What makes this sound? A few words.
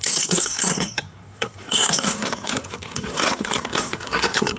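metal fittings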